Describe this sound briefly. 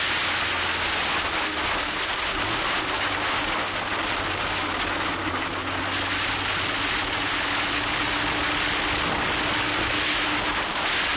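Heavy wind and road rush over an action camera mounted low on a Locost kit car, with the car's engine running steadily at low revs underneath.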